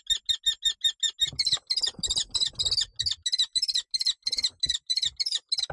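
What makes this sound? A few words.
kestrel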